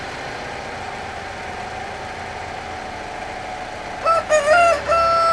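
A rooster crowing once, beginning about four seconds in: a few short broken notes, then one long held note. Under it runs a faint steady hum.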